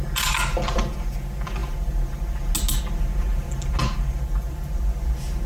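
Scattered computer keyboard keystrokes and clicks, a few taps at a time with pauses between, the sharpest about three and a half seconds in, over a faint low hum.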